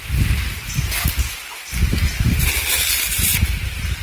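Footsteps rustling through dry leaf litter, over an uneven low rumble, with a brief lull a little before halfway.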